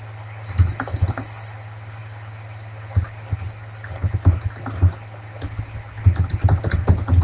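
Typing on a computer keyboard: quick runs of keystroke clicks, a short run about half a second in and longer, denser runs in the second half, over a steady low hum.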